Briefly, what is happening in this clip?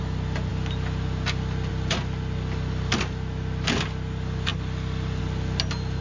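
Hammer striking the steel shaft and bearing of a hay elevator conveyor during a bearing change.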